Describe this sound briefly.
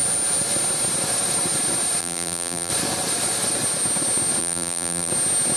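Small RC turbine jet engine running at idle.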